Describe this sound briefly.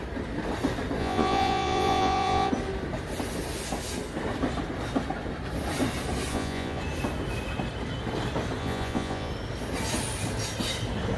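Passenger train coaches rolling past with a steady rumble and wheel clatter and repeated high wheel squeal.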